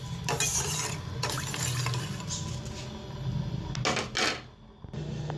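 Metal spoon stirring undissolved sugar grains and water in a metal pan, scraping and clinking against the bottom and sides in irregular strokes over a steady low hum. The sugar is being dissolved on medium flame to make a syrup.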